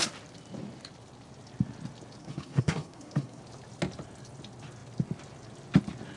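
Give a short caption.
Garden hose spray nozzle jetting water onto a boat console to rinse off cleaning soap.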